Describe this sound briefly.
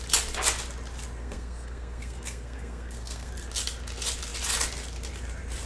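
Foil trading-card packs being torn open and crinkled by hand.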